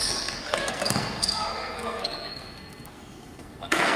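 Futsal ball kicks and bounces on a wooden sports-hall floor, echoing in the large hall, with players' voices calling out. A short high shoe squeak comes about halfway through, and the loudest kick thud falls just before the end.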